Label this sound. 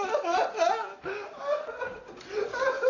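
human voice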